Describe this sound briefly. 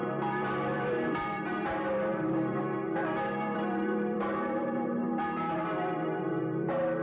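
Several large swinging bronze church bells ringing together in full peal, heard close up inside the bell chamber.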